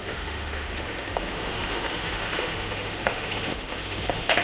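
Meatballs simmering in beer and onion sauce in a frying pan, a steady sizzle, with a few light clicks near the end as a wooden spoon stirs them.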